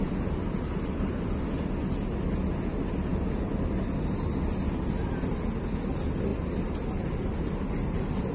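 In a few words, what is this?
insects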